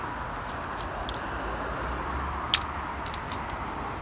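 Steady outdoor background noise with a low hum, a few faint ticks, and one sharp click near the middle.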